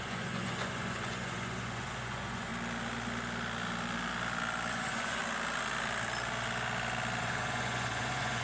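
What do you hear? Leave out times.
Kubota compact tractor's diesel engine running steadily under load while it pulls a rotary tiller through a muddy rice field, its note shifting slightly a couple of times.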